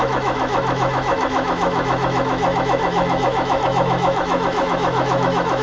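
Triumph Acclaim's Honda-built 1.3-litre four-cylinder engine cranking over on the starter motor with the choke out, churning in a steady, even rhythm without firing. The carburettors are still filling with petrol, and the coil lead to the distributor has been left off, so there is no spark to start it.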